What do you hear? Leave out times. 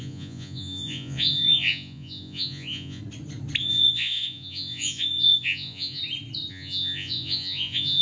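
Female prenjak calling.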